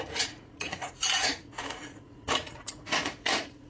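Stainless steel cookware and spoons clinking and clattering as pans and a lid are handled on the stovetop: a string of about eight sharp metallic clinks, loudest around the middle and near the end.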